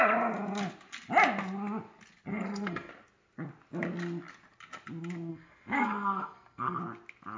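Dog barking once sharply just after the start, then giving a run of short growling grumbles, roughly one a second, as it noses at a toy bird; the sounds of a dog frustrated with a fake bird.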